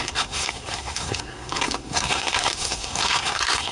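Paper pages of a handmade journal rustling and crinkling as they are turned and handled by hand, in short scattered bursts that grow louder near the end.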